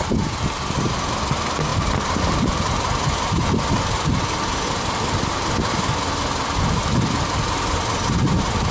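Subaru EJ20 2.0-litre flat-four engine idling, heard at the open engine bay: a steady hum over an uneven low rumble.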